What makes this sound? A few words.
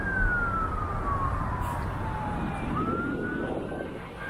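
siren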